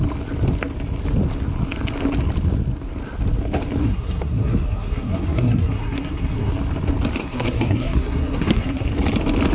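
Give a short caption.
Mountain bike ridden over a bumpy dirt trail: wind rushing over the microphone and tyres rumbling, with frequent short knocks and rattles from the bike over the bumps.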